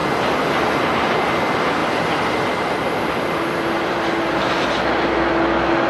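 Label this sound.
jet engine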